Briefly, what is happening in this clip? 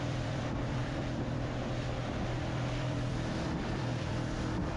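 Outboard motor of a small aluminium tinny running steadily under way, a constant low hum, with wind on the microphone and water rushing past the hull. The boat is heavy with water leaking into the hull.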